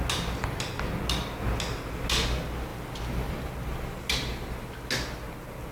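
A series of sharp clicks at irregular spacing, about seven in all, the loudest about two seconds in, over a steady low hum.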